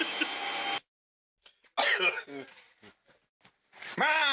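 Upright vacuum cleaner running, cut off abruptly about a second in. After a short silence, a person's sharp startled cry about two seconds in, then a longer wavering yell near the end.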